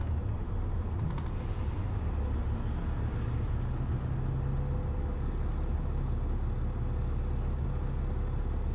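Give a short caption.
City transit bus heard from inside the cabin: steady low engine and road rumble.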